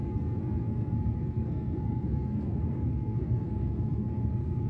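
Airliner cabin noise heard at a window seat over the wing during the descent to land: a steady, unbroken low rumble of engines and rushing air, with a thin steady whine running through it.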